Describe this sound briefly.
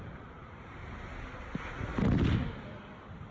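Water rushing and splashing in an enclosed tube water slide as a rider slides down, heard close up.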